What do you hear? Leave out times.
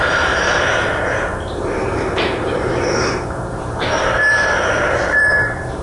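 A woman breathing hard through exertion, in soft repeated breaths.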